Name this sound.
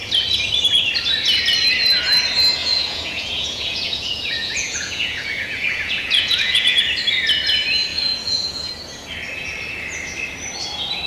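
birds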